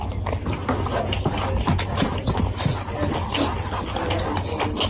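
Eating sounds: chewing, with many soft, irregular clicks and taps from mouths and utensils.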